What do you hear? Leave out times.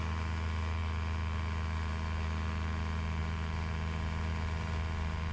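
Quad City Challenger II ultralight's engine and propeller throttling up to full power for the takeoff run.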